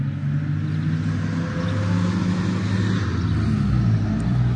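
Car engine running, a steady low drone with a haze of road or air noise over it.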